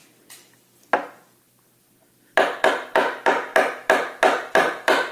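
A spoon banged over and over on a hard surface by a toddler: one knock about half a second in, then, after a couple of seconds, a steady run of sharp, ringing knocks, about three a second.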